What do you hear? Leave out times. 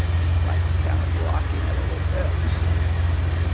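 Heavy diesel truck engine idling with a steady low drone.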